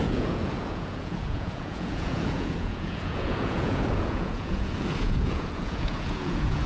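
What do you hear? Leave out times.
Sea waves washing onto a sandy beach, with wind buffeting the microphone in low rumbles.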